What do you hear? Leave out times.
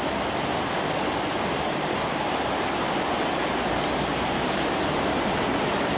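Fast-flowing river water rushing steadily where it breaks into white water.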